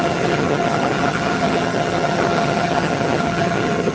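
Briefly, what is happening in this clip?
Deutsche Bahn ICE 3 high-speed electric train moving slowly along the platform, its steady two-tone electric whine over a running rumble.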